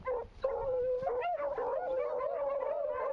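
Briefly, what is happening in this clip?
A pack of beagles baying together in a continuous chorus of overlapping, wavering voices, the cry hounds give when running a rabbit's scent line.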